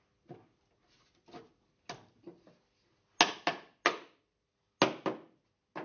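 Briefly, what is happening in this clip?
Wooden furniture parts knocking against each other as the sections of a traditional Chinese display shelf are handled and fitted together.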